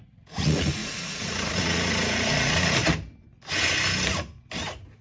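Power drill boring a quarter-inch hole: one long run of about two and a half seconds, then two shorter bursts near the end.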